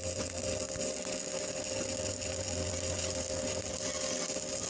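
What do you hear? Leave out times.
Stick (shielded metal arc) welding on a carbon steel pipe joint: the arc's steady crackling hiss over a constant low hum.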